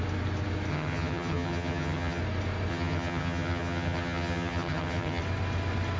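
Steady low electrical hum with a few faint steady tones above it: the room tone of the voiceover recording, with no lathe sound in it.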